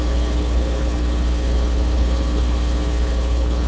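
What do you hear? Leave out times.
Steady electrical mains hum on the audio feed: a low buzz with a stack of even overtones, unchanging throughout.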